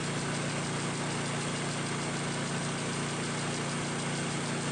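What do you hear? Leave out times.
Wood-Mizer LT15 sawmill's engine running steadily, driving the spinning band-saw blade.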